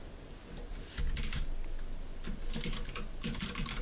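Computer keyboard typing: irregular runs of quick key clicks that begin about a second in.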